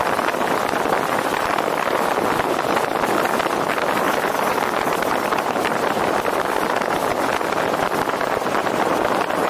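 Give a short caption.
Steady rush of wind over a roof-mounted action camera's microphone.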